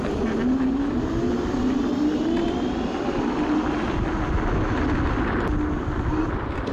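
Dualtron Thunder 2 electric scooter's hub motors whining under throttle, the pitch rising and falling with speed, over wind rumble on the microphone.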